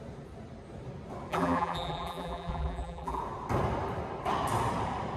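Racquetball rally: four sharp smacks of the rubber ball off racquet strings, walls and floor, about a second apart, starting nearly one and a half seconds in. Each smack echoes around the enclosed court, and a short high squeak sounds between the first two.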